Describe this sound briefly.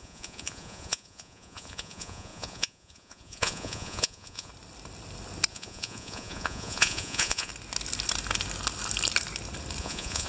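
An egg frying in a small pan on a wood-burning rocket stove: a steady sizzle with frequent sharp pops and crackles from the pan and the burning wood.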